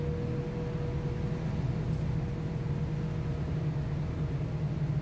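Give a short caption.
Cabin noise inside a Trolza-5265 Megapolis trolleybus under way: a steady low rumble from the body and tyres with a thin, even electric whine from the traction drive.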